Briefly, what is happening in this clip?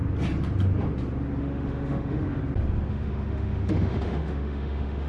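A steady low mechanical hum that starts abruptly.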